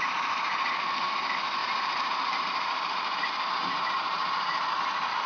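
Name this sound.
model train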